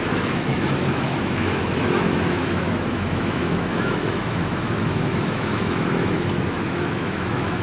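Steady outdoor background noise: an even wash with a low rumble and faint, indistinct voices in it.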